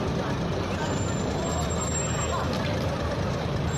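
A semi-truck pulling a flatbed parade float passes slowly, its engine rumbling steadily under the chatter of the crowd lining the street.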